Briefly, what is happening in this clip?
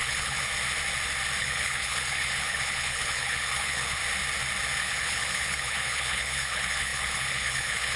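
Steady wind rush and the engine and propeller drone of a Bede BD-4 light aircraft, heard through a wing-mounted camera, during final approach and landing.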